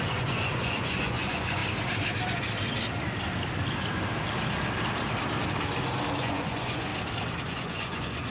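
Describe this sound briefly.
Sandpaper rubbed steadily back and forth over the linings of a Daihatsu Ayla's rear drum brake shoes to clean them.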